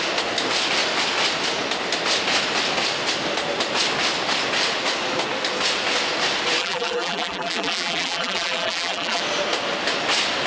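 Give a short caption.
New York City Subway 7 train arriving and running past close by, its wheels clacking rapidly over rail joints and growing louder as it nears.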